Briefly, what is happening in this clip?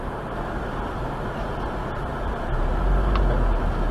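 Steady road and engine noise inside a moving car's cabin, picked up by a dash cam.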